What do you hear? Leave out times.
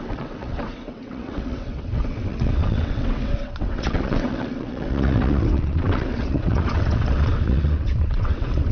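Mountain bike riding fast down a dirt trail: wind buffeting the camera microphones, tyres rumbling over dirt and the bike rattling over bumps. A few short high squeals come and go.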